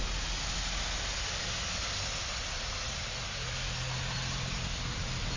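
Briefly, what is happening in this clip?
Steady rain hiss with a low rumble beneath it.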